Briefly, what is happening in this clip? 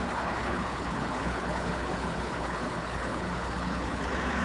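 A heavy engine running steadily as a low hum under a wash of outdoor noise.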